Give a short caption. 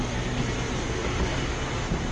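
Steady engine noise on an airport apron from jet aircraft and the apron bus running, with a low hum underneath.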